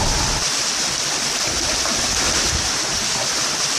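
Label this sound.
waterfall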